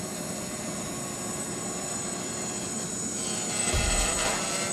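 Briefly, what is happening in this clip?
QuadLugs Box Quad quadcopter in flight, its electric motors and propellers giving a steady buzz.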